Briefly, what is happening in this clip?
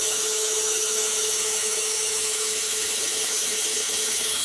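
A small electric motor running with a steady whine, with a few soft knocks.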